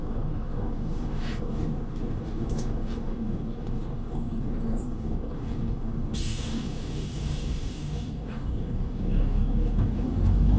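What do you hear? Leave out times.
Scania OmniLink city bus running, its engine a steady low rumble.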